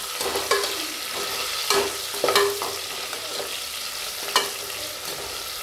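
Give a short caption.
Steel spoon scraping and clinking repeatedly against the inside of an aluminium pressure cooker while sliced onion is stirred and sautéed in hot oil, over a steady sizzle. Some of the clinks ring briefly.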